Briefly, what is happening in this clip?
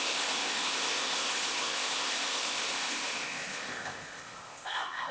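A loud, steady electric appliance motor running with a constant low hum.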